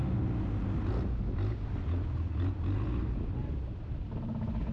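Longtail boat's engine running steadily under way, over the rush of water along the hull, with a few short splashes as the boat meets the waves.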